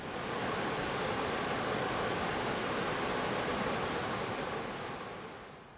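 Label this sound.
river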